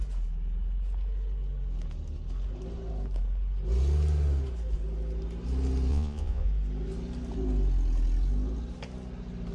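A Lada Niva's engine revving up and down again and again as the 4x4 crawls between trees on soft ground. Its pitch rises and falls every second or two, with the strongest pulls about four and eight seconds in.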